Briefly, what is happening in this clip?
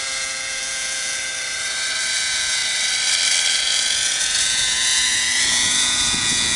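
X-Cell 90 RC helicopter in flight: its two-stroke model engine runs with a steady high whine along with the rotor, the pitch drifting up and down as it manoeuvres.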